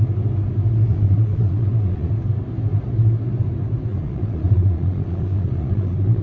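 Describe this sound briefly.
A steady low rumbling hum.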